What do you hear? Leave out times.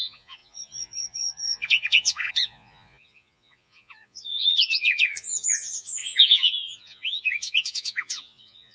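Common nightingale singing.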